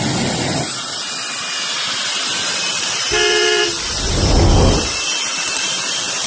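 Jet-powered stretch limousine's jet engine running with a steady hiss, surging in low rumbles at the start and again about four and a half seconds in, the loudest moment. A short car-horn blast sounds about three and a half seconds in.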